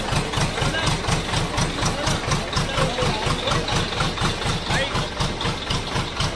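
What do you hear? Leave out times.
Diesel engine of a backhoe loader idling, with an even, rhythmic beat of low pulses.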